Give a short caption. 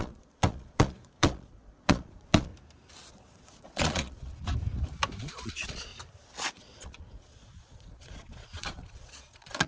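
Sharp plastic knocks and clicks as a Volkswagen Passat's bumper grille is pressed and tapped into place.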